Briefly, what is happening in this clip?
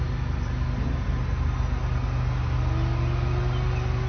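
Steady low mechanical hum.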